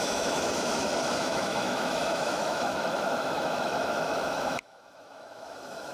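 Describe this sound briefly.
Steady road traffic noise.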